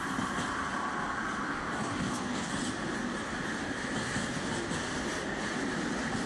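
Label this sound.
freight train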